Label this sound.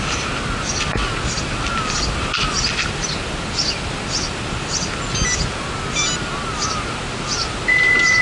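tailgate buzzer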